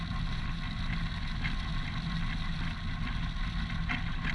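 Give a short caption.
ATV engine running steadily as the quad cruises along a gravel road, with a continuous hiss of wind and tyre noise over the engine's low hum.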